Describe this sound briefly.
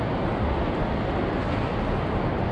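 Steady rumble and hiss of a large, busy airport check-in hall, heard on a handheld camera carried through the queues.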